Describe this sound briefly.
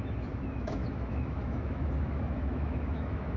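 Open-air ambience.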